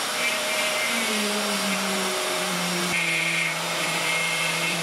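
Carvera Air desktop CNC's spindle running faintly as a flat end bit mills an epoxy resin block, a steady hum whose tones drift slowly down in pitch, with a single click about two and a half seconds in.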